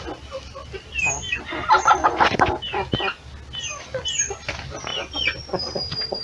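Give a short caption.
Free-range chickens.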